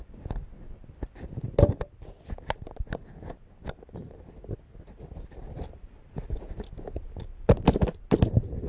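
Handling noise on a small camera riding on a model-railway wagon: irregular scrapes, rubs and knocks as hands move it and set it back on the track, loudest about one and a half seconds in and again near the end.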